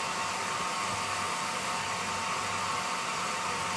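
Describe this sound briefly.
Steady mechanical whir with a faint hum.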